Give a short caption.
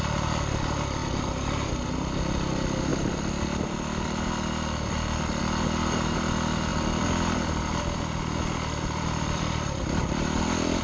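Dirt bike engine running while riding a trail, its pitch rising and falling repeatedly with the throttle.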